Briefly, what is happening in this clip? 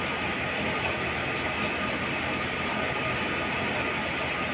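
Metal-turning lathe running steadily, spinning a large steel hydraulic gland workpiece, with a constant machine drone and a faint steady whine.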